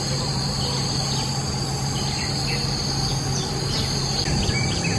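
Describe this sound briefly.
Steady high-pitched drone of insects.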